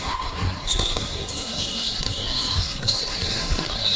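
A basketball being dribbled on a hardwood court during play, with short, sharp sneaker squeaks on the floor.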